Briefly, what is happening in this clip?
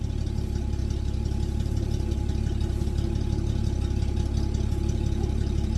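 Old Chevy pickup truck's engine idling steadily.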